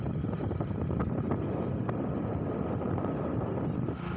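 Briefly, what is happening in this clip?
Steady wind rush on the microphone over the engine and road noise of a moving two-wheeler, running at an even speed.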